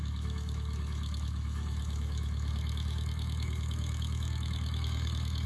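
Light aircraft's piston engine running steadily at low, taxiing power with its propeller turning, as the small high-wing taildragger taxis past on a grass strip.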